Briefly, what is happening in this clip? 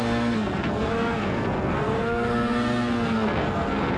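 Polaris Pro RMK 800 snowmobile's two-stroke twin engine through a GGB mountain can exhaust, revving up and down over and over as it pushes through deep powder snow.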